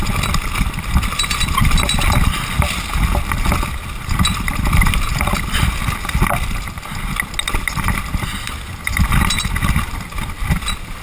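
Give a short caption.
Mountain bike rolling fast down a dirt singletrack: tyres running over dirt with irregular rattles and knocks from bumps.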